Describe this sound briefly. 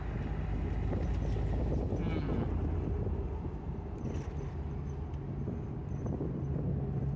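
Jeep engine running under way while driving, with road and wind noise in the cab.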